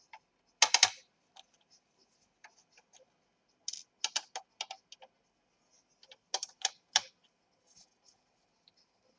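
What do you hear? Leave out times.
Irregular clicks and scrapes of a laptop's cooler, an aluminium heatsink with copper heat pipes and a fan housing, being handled and pried apart by hand.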